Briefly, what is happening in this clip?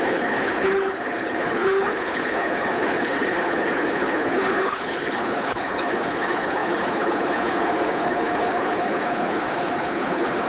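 Loose-coupled freight wagons and a brake van rolling slowly over yard track, steel wheels rumbling on the rails with a long steady squeal.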